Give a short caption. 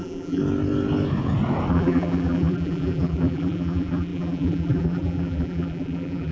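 Ducati 1098S L-twin engine pulling hard at speed.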